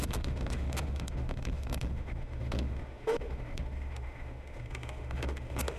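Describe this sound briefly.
Cyclocross bike ridden fast over bumpy grass and dirt, heard through a camera mounted on the bike: a constant loud, low rumble of wind buffeting and frame vibration.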